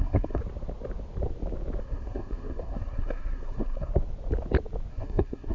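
Stream water heard underwater through a submerged camera: a muffled low rumble with many irregular clicks and knocks, the sharpest about four and a half seconds in.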